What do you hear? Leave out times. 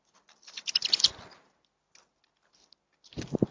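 House sparrows and mourning doves feeding at a tube seed feeder close to the microphone.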